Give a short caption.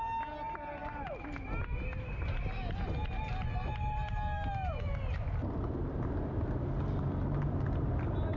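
Steady wind and tyre noise on a camera mounted on a racing bicycle climbing among other riders.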